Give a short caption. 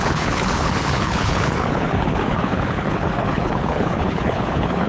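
Steady, even water-like hiss with no separate events in it.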